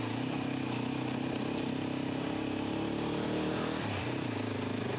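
Motorcycle engine running steadily under way, its revs dipping briefly about four seconds in, with a steady rushing noise over it.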